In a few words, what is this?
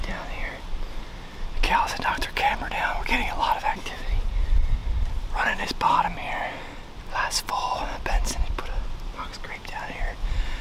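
wind, whispering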